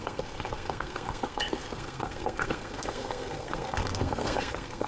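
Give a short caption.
Water boiling in a stainless steel pot with a bagel poaching in it: steady bubbling with many small pops.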